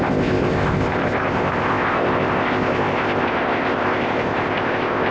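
Rough sea surf churning and breaking in foam, with strong wind buffeting the microphone in a steady rush of noise.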